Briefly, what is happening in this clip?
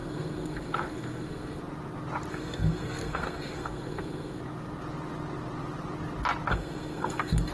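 Handling noise from a small carbon-fibre FPV quadcopter turned over in the hands: scattered light clicks and a few dull knocks of the frame and plastic propellers.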